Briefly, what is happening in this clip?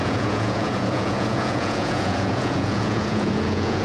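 A pack of stock-bodied dirt-track race cars running at racing speed, a loud, unbroken engine din with engine notes rising and falling as cars pass.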